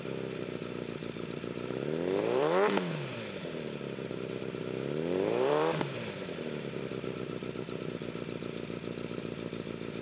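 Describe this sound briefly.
Suzuki motorcycle engine starting up through its short canister exhaust, idling steadily.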